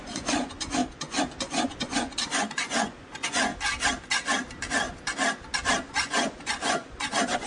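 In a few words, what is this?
file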